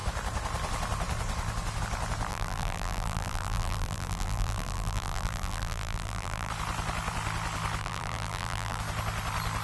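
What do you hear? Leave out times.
Helicopter-like rapid rotor chopping over a low, steady drone.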